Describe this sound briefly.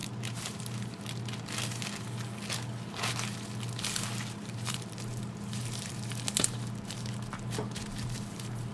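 Food wrapping crinkling and rustling as hands crumple and fold it on a kitchen counter, with scattered small clicks and taps.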